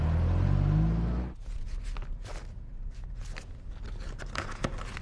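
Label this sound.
car engine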